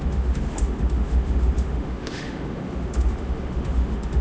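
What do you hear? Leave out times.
Typing on a computer keyboard: a run of quick, irregular key clicks as digits are entered, with a low rumble underneath.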